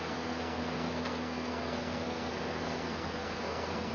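Steady mechanical noise of large barn ventilation fans running together with the Mensch sand bedding truck's engine, with a steady hum that holds for about three seconds.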